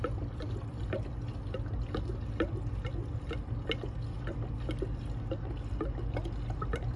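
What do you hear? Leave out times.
Fuel mix being poured from a spouted can into a Husqvarna 371 XP chainsaw's fuel tank: faint gurgling and dripping, many small ticks over a steady low hum.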